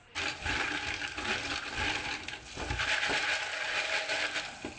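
Kitchen tap water pouring onto green mussels in a mesh colander in a stainless steel sink, with many small clicks of the shells clattering against each other as they are rinsed. The water starts suddenly about a third of a second in.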